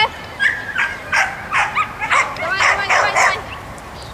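Dog barking over and over, about two barks a second, with a short high wavering whine at the start.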